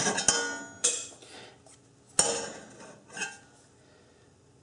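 A steel rule and marking tool clanking and scraping against an upturned round metal pan: about five sharp metallic clanks, each ringing briefly, over the first three and a half seconds.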